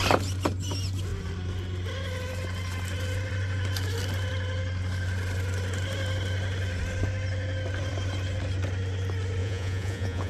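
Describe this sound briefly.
Traxxas TRX-4 K10 scale RC crawler's electric motor and drivetrain whining as it creeps over rocks, the whine rising and falling with the throttle over a steady low hum. There are a few sharp knocks of the tires and chassis against rock.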